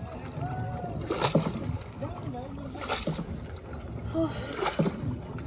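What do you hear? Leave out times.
Wooden rowboat being paddled.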